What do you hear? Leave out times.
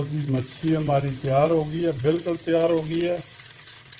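Breaded fish fillets frying in shallow oil in a grill pan, a steady sizzle.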